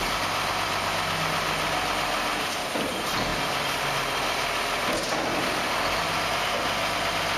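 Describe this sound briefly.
1992 Mack MR front-load garbage truck's diesel engine running while the Pak-Mor lift arms empty a dumpster and lower it.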